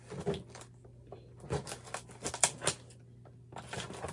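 Hands handling a cardboard box: a scatter of light taps and scrapes of fingers and nails on the cardboard.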